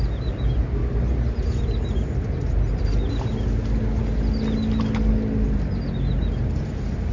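A small bird repeating a short call of a few quick high chirps every second or two, over a steady low outdoor rumble. A low hum swells briefly about three and a half to five and a half seconds in.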